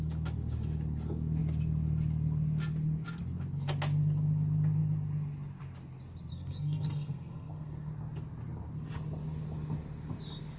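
A steel swivel seat base being handled and bolted to a van floor: scattered short metal clicks and knocks as it is shifted and its bolts are started, over a steady low droning hum that swells and eases. A bird chirps briefly near the end.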